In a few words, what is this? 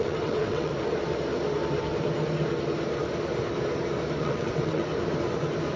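milling machine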